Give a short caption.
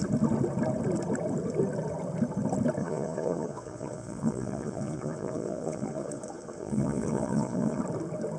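Scuba diver's regulator breathing heard underwater.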